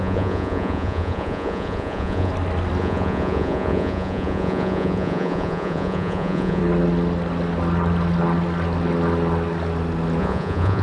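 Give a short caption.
Creek water rushing over a riffle, a steady noise, with a steady low hum running through it.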